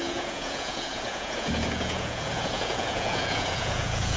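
Metro-North commuter train passing close by at speed: a steady rush of wheels on the rails that grows louder toward the end.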